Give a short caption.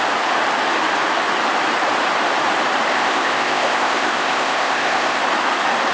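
Shallow river rushing over stones in a steady, even wash.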